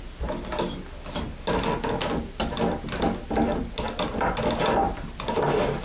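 A PVC pipe aerator assembly being handled and shifted on a wooden tabletop: light, irregular knocks, clicks and scrapes of plastic fittings against wood.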